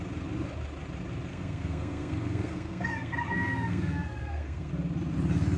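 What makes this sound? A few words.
rooster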